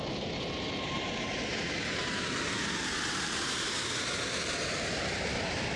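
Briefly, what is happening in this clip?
Boeing 747-8F freighter's four GEnx-2B turbofans at takeoff power as it climbs out over the listener: a loud, steady jet roar.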